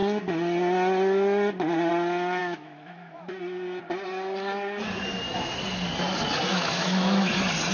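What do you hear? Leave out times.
R5 rally cars with turbocharged four-cylinder engines driven flat out past the roadside, engine note climbing through the gears with sharp drops at each change. Tyres squeal in several places as the cars are thrown through tight corners.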